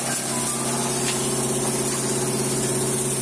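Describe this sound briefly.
Plywood-waste crushing machine and its chip elevator running: a steady machine drone with several held hum tones under a loud high hiss.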